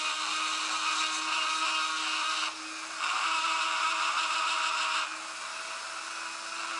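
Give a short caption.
Dremel rotary tool with a diamond bit running at a steady high whine, grinding at the hoof of a toy figure in repeated passes. The grinding hiss swells each time the bit bears on the piece and drops back between passes.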